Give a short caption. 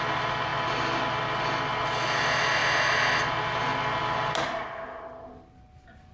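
Central Machinery 10" x 18" benchtop mini wood lathe running with a wooden blank spinning.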